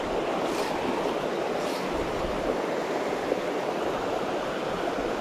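Small rocky creek running over shallow riffles: a steady, even wash of flowing water.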